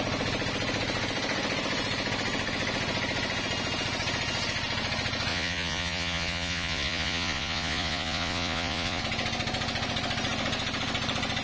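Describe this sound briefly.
Band sawmill running, its vertical band saw blade ripping lengthwise through a log. It makes a loud, steady mechanical din of motor and blade, unbroken throughout.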